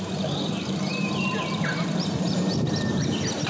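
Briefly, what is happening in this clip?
Wild birds calling and singing: scattered thin high notes and short whistles over a low, steady background rumble.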